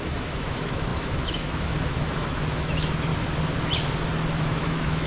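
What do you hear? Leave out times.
Shallow river flowing with a steady rush, with several short bird chirps over it and a low steady hum underneath.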